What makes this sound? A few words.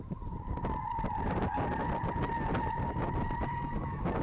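tire squeal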